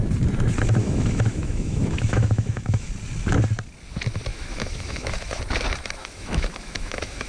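Santa Cruz Nomad full-suspension mountain bike rolling fast down a rough dirt singletrack: tyres rumbling over dirt, roots and rocks, with frequent sharp knocks and rattles from the bike and wind on the microphone. The rumble is heavier in the first half and dips briefly about halfway through.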